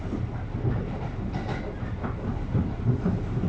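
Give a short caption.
KiHa 200 series diesel railcar running at speed, heard from inside the carriage: a steady low rumble with irregular clacks and knocks from the wheels on the rails.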